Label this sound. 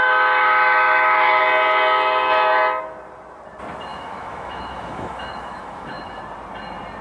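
train horn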